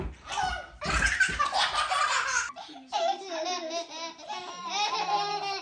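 Young children laughing hard, in bursts, with a few dull thumps in the first part. About two and a half seconds in, the sound changes to two little girls' rapid, high giggling laughter.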